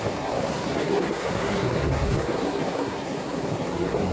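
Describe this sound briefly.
Ocean surf breaking and washing up the beach.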